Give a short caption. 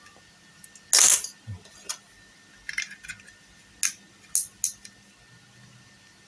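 Scattered clicks and knocks from handling the CNC 3018 Pro's plastic offline controller and its SD card.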